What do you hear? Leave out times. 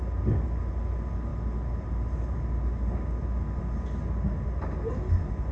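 Electric train heard from inside the car as it pulls away.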